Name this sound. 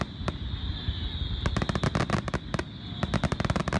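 fireworks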